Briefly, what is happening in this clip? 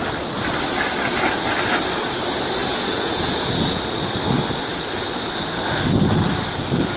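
A steady high hiss over a low rumble.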